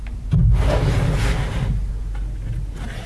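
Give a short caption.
A hand handling an old cardboard box and papers.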